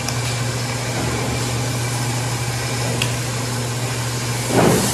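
Steady low hum of a commercial kitchen's exhaust hood fan, with one brief louder noise about four and a half seconds in.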